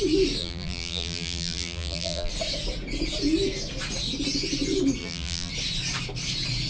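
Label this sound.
pigeon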